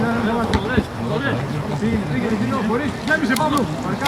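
Voices of players calling out across a football pitch, with a few sharp knocks among them, the loudest about a second in.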